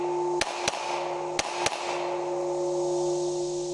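Two double taps from a Glock 30 .45 ACP pistol, the shots of each pair about a quarter second apart, with the second pair about a second after the first. The steel IPSC target rings on a steady metallic tone between and after the shots, struck afresh by the hits.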